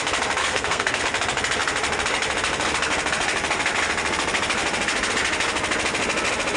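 Motorcycle exhausts revved hard, giving a dense, continuous rapid popping with no let-up.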